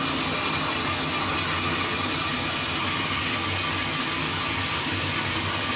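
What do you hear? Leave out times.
A garden hose pours a steady stream of water into a half-full plastic conical fermenter, splashing into the water already inside.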